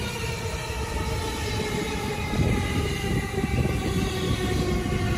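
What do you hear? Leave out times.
JR Keiyo Line E233-series electric commuter train pulling in: the whine of its traction motors falls slowly in pitch as it brakes, over the rumble of wheels on the rails. It grows gradually louder as the cars pass close by.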